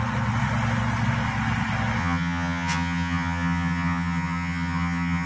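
Shantui SD16 crawler bulldozer's diesel engine running steadily under load as it pushes a blade full of soil and brush, with a couple of brief clicks.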